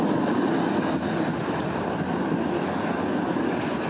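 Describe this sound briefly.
Trams running on rails.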